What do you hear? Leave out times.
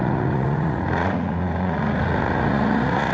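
Diesel semi-truck tractors drag racing.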